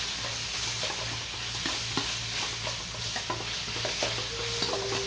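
Food frying in a pan with a steady sizzle while it is stirred, with scattered light clicks and scrapes of the utensil against the pan.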